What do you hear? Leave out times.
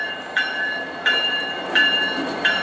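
Train passing slowly on a curve.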